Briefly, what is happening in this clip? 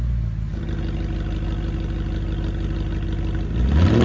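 Audi RS5 B8's 4.2-litre V8 through an Armytrix valved exhaust, blipped in four quick pairs of sharp revs, each falling straight back to idle.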